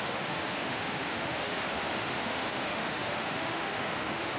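Tahquamenon River's Lower Falls rushing over shallow stone ledges in white-water cascades: a steady, even rushing of water.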